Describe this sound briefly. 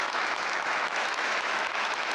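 A choir's last chord dies away.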